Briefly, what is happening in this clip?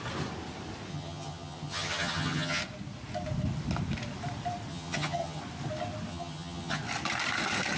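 Hands washing crabs in a metal basin of water: splashing and sloshing in repeated bursts, with occasional clicks.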